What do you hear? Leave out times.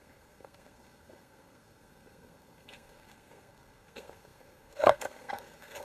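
Footsteps crunching on dry leaves and twigs on a dirt trail.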